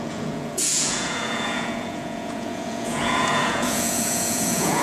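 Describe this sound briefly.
CNC machining centre drilling an aluminium disc under flood coolant: steady machine whine and coolant spray hiss.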